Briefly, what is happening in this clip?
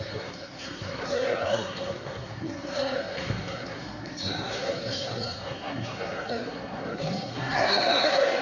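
Basketball game in a school gymnasium: the hall echoes with players and spectators talking and calling out, the ball bounces on the hardwood, and there are short sharp knocks.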